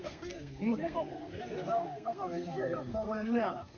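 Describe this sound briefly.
Several men talking at once, overlapping voices in a group conversation.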